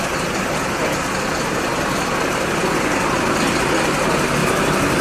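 Steady outdoor street noise with a vehicle engine running at idle, growing slightly louder toward the end.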